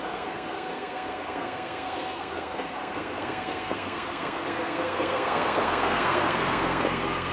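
A two-car 103-series electric train running on the Bantan Line past a level crossing, its wheel and motor noise swelling over the last few seconds. A steady high tone sounds until about halfway through, then stops.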